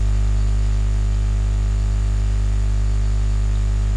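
Steady low electrical hum with faint hiss, unchanging throughout: mains hum picked up in the recording chain.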